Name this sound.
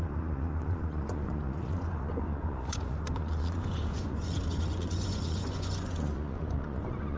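whistling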